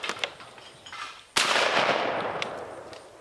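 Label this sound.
shotgun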